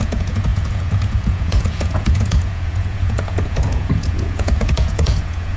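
Typing on a computer keyboard: quick, irregular key clicks over a low steady hum.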